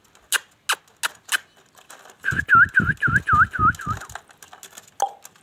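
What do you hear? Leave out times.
Caged Indian ringneck parakeet (rose-ringed parakeet) chattering in quick squeaky, whistled notes, with many sharp clicks in between.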